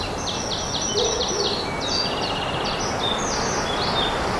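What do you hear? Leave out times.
Steady outdoor background hiss.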